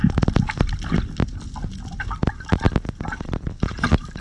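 A speared fish thrashing on the spear against the rocks underwater: a rapid, irregular series of sharp knocks and clicks.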